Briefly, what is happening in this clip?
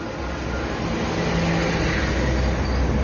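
A vehicle passing on the street.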